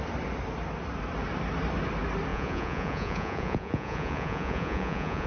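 Steady roar of an Airbus A320 cabin in flight: engine and airflow noise heard from a window seat. Two short sharp clicks about three and a half seconds in.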